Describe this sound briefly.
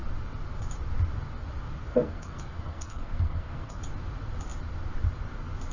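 Computer mouse and keyboard clicks while editing in 3D software.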